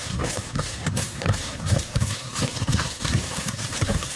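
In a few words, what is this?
footsteps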